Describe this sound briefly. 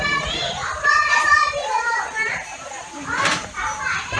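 Children's voices in the background: high-pitched chatter and calls of children at play.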